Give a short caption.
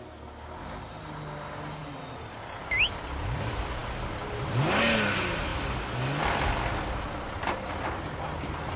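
Street traffic: a steady car-engine rumble with vehicles passing by, their pitch sweeping up and down.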